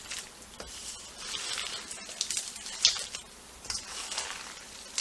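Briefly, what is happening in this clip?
Gloved hands kneading and squishing a raw meatloaf mix of ground beef, pineapple chunks, mixed vegetables and salsa in a stainless steel bowl, in irregular squishes.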